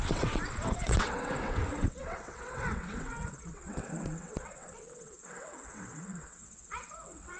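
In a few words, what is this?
animal calls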